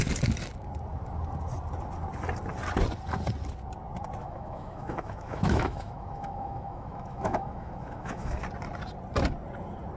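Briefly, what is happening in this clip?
Cardboard cases of snacks and canned drinks being handled and set onto a car's back seat.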